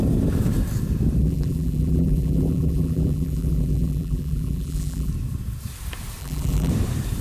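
Wind buffeting the microphone: a low, uneven rumble that eases for a moment about six seconds in and then builds again.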